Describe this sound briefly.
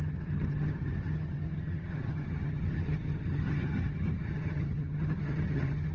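Toyota Corolla GT rally car's engine at full throttle heard inside the cabin, its pitch climbing and dropping back at each gear change, over steady tyre and road noise.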